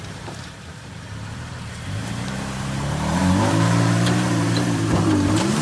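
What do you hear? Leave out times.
Toyota Tacoma pickup's engine working up a steep dirt hill climb.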